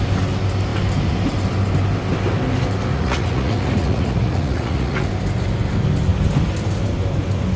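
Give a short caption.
Steady low engine hum of a small boat under way.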